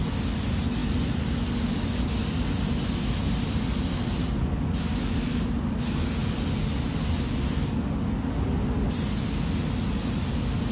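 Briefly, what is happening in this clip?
Gravity-feed spray gun hissing as pearl white paint is sprayed.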